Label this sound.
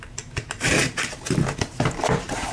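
plastic wrap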